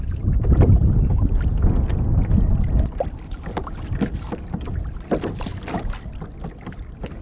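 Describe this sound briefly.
A fishing kayak on the water: small splashes and water slapping against the plastic hull, with knocks from gear being handled aboard, over a low rumble of wind on the microphone.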